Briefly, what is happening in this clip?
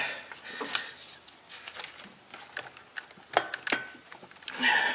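Hands working plastic electrical connectors, wiring and hoses in an engine bay: scattered light clicks and knocks.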